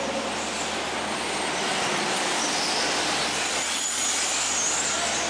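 Several radio-controlled racing truggies running together at high revs, a steady dense buzz of small motors with a higher whine that rises and falls about halfway through.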